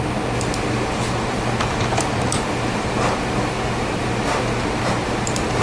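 Scattered computer keyboard and mouse clicks, one sharper than the rest near the middle, as a new fan speed is entered. Under them runs the steady low hum of the ASUS HD6670 graphics card's 80mm cooling fan, set to about 50% and still fairly quiet.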